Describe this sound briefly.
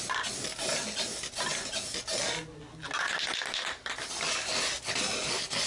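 An aerosol spray-paint can shaken hard, its mixing ball rattling in fast runs, in between hissing sprays of paint. It breaks off briefly several times.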